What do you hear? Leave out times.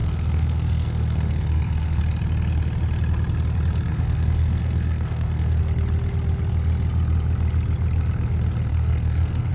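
Farmall M tractor's four-cylinder engine running hard under heavy load, pulling the sled down the track. A loud, steady engine sound with most of its weight low.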